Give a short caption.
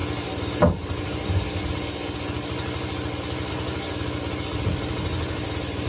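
Wooden knocks and thumps as rough-sawn floor planks are handled and set down on log joists.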